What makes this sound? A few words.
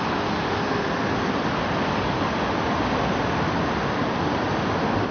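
police siren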